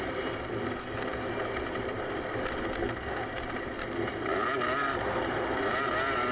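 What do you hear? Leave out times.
The rider's own 50cc automatic two-stroke motocross bike engine, heard from the on-board camera, running and revving up and down through the corners.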